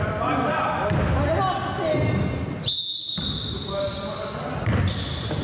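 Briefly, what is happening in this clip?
Basketball game in an echoing gymnasium: a ball bouncing on the hardwood court under shouting and chatter from players and spectators.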